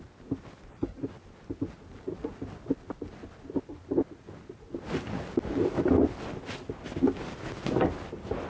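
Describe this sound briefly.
Light wooden taps and knocks as beehive frame parts are handled in a wooden assembly jig.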